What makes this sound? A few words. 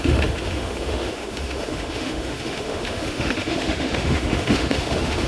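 engine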